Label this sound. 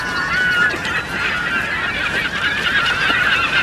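gull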